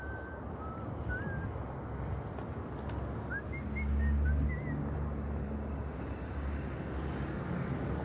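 City traffic and wind noise heard from a moving bicycle, with a vehicle engine humming close by about four seconds in. A few short whistled notes sound near the start and again around four seconds in.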